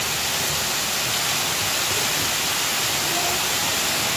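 Waterfall pouring, a steady even rush of falling water.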